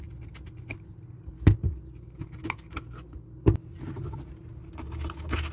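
A kitchen knife cutting through banana stems to part single bananas from the bunch, against a wooden cutting board. There are small ticks, two sharp knocks on the board about two seconds apart, and some scraping near the end.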